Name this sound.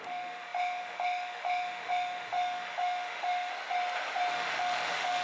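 level-crossing bell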